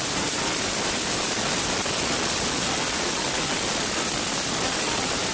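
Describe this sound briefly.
Steady rush of wind buffeting a microphone held out of the window of a car driving at speed, with road noise underneath.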